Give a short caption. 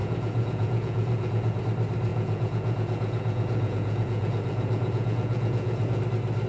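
Computerized embroidery machine stitching, its needle going up and down in a fast, even rhythm over a steady motor hum.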